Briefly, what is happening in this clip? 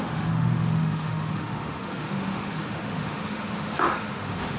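Chef's knife cutting through cauliflower onto a wooden chopping board.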